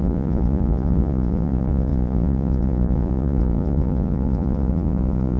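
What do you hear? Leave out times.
Steady road and engine noise heard inside a car cruising at highway speed: an even, low rumble with no change.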